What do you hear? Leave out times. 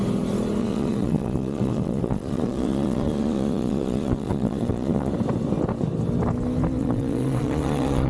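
KTM Duke 390's single-cylinder engine running hard under load, with wind rushing over the microphone.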